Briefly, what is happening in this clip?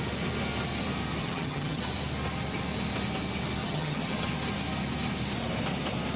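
Steady running noise of the narrow-gauge Artouste tourist train, heard from inside its open carriage: a continuous low rumble of the train on the track.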